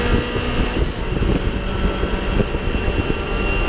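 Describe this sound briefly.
In-car sound of a Mazda MX-5 race car at full racing pace. The four-cylinder engine note climbs in pitch again and again through the gears, over heavy wind and road buffeting.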